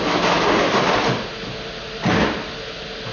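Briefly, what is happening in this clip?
Electric pottery wheel running with a steady hum while wet clay is worked on it by hand.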